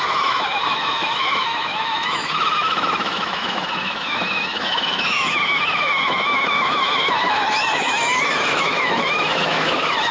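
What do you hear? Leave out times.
Battery-powered ride-on toy truck's electric motor and gearbox whining as it drives over dirt, the whine wavering up and down in pitch as the load changes.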